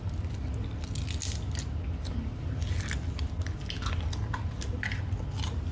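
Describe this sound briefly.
Floam block slime worked by fingers in a small plastic jar: soft, scattered crunching and squishing as the foam blocks are pressed into the slime, over a steady low hum.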